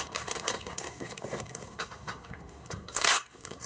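Plastic packaging crinkling and a cardboard box rustling as a bagged squishy is pressed into it. About two and a half seconds in, packing tape is pulled from a handheld tape dispenser with a loud, short rip.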